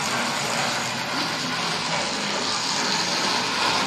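Tri-ang OO-gauge Stephenson's Rocket model locomotive running around the track: the steady whirr of its small electric motor and its wheels running on the rails.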